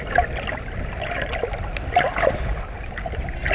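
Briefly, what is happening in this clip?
Muffled water sloshing and gurgling around a GoPro's waterproof housing just under the surface while snorkelling.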